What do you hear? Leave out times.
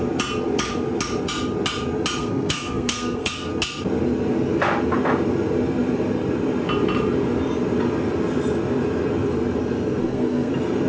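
Hammer blows on a hot axe head on the anvil.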